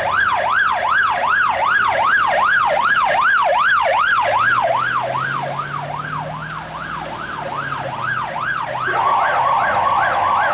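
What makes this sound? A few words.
fire engine siren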